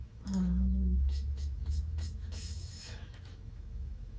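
A short low hummed 'hmm' from a woman, then a quick run of computer keyboard and mouse clicks over a couple of seconds, over a low steady hum.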